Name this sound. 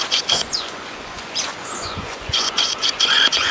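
chirping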